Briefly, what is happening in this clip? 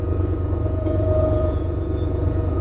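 Versalift TEL29N bucket truck's generator-powered hydraulic boom system running while the boom lowers, a steady whine over a low hum.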